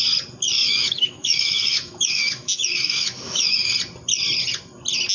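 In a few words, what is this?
budgie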